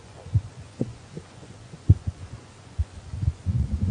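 Soft, low thumps and bumps at irregular intervals, about eight in four seconds, the loudest about two seconds in and a small cluster near the end, over quiet room tone in the press room.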